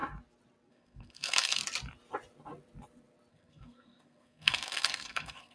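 A deck of oracle cards being shuffled by hand: two longer rustling bursts of shuffling, about a second in and again near the end, with small taps and clicks of the cards in between.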